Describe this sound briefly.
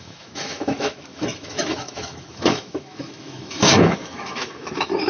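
Irregular clicks, knocks and light clatter of small objects being picked up and set down on sale tables.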